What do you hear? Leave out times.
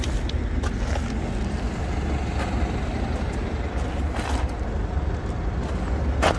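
Steady low outdoor background rumble.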